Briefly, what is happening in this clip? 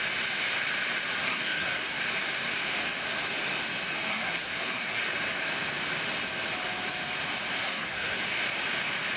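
A Boeing 737's two jet engines running at low taxi power, a steady rushing whine that holds level throughout.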